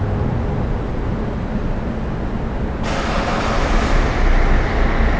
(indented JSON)
{
  "title": "Pl. Alfonse Jourdain, Toulouse, France - underground parking",
  "date": "2022-01-14 10:00:00",
  "description": "right in the center of the square and underground parking\ncaptation : ZOOM H6",
  "latitude": "43.61",
  "longitude": "1.43",
  "altitude": "146",
  "timezone": "Europe/Paris"
}